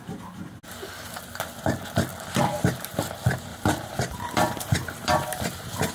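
A ladle stirring nettle curry in a metal pan over a wood fire, scraping and knocking against the pan about twice a second, over the curry's steady sizzling. It starts about half a second in.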